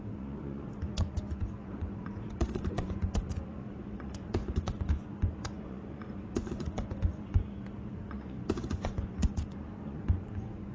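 Typing on a computer keyboard: irregular keystrokes, some in quick runs, over a low steady hum.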